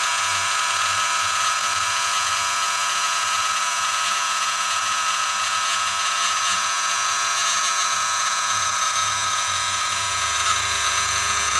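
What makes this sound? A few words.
electric motor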